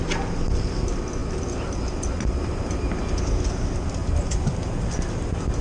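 A few scattered sharp clicks and taps over a low steady rumble: a small dog's claws and paws on the patio and walk as it moves about, with more taps close together near the end.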